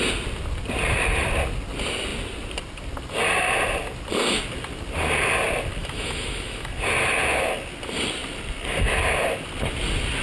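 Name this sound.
breathing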